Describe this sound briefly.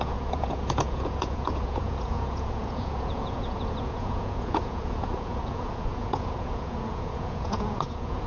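Honey bees buzzing steadily around an open hive.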